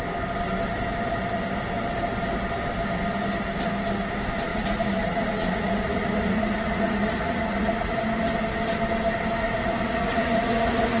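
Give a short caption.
Adtranz/ABB Micas-S GTO traction inverter of a DB Class 101 electric locomotive, heard from the passenger coach coupled behind it: a steady whine of several pitched tones over running noise, its lowest tone slowly rising in pitch.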